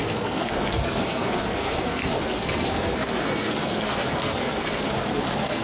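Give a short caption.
Steady splashing of water pouring from a marble fountain's spouts into its basin.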